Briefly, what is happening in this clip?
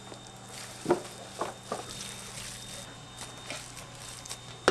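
Gloved hands squish and pack a soft potato-and-egg croquette filling into a plastic tub, over a steady low hum.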